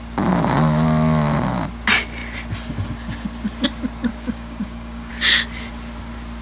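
Small shaggy dog asleep, snoring and wheezing: one long drawn-out snore about half a second in, then a run of short snuffling breaths and a sharp sniff near the end.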